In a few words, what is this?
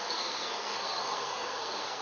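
floatplane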